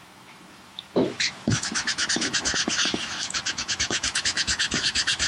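Pencil scribbling on paper in quick, even back-and-forth shading strokes, about eight a second, starting about one and a half seconds in after a light knock.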